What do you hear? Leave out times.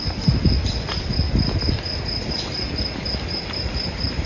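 Crickets trilling in a steady high pulse, over a low uneven rumble and a few light knocks from a small aircraft being pushed on its wheels across pavement.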